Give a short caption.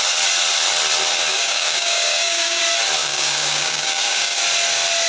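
Corded electric drill running continuously, its bit boring into the wall.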